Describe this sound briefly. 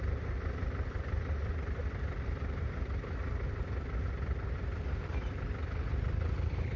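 Tractor diesel engine running steadily, from the Kubota stuck in soft paddy mud.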